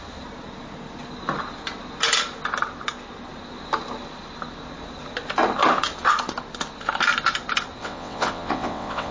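Hard plastic and glass kitchenware being handled and set down: scattered clicks, knocks and clatters, with a busy run of them in the middle. The kitchenware is a plastic pickle press being fitted into a glass dish.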